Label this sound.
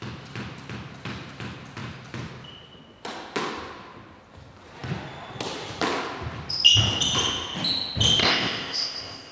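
squash rally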